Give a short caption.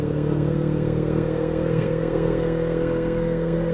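Sport motorcycle engine running steadily at cruising speed, its pitch drifting gently up and down with the throttle, over rough wind rumble on the microphone.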